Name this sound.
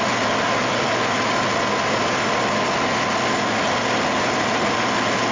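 lathe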